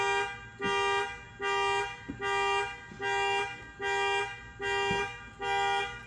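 Car alarm sounding the horn in a steady, even rhythm: a half-second honk a little more than once a second, over and over.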